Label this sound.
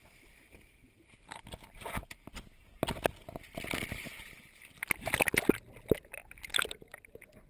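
water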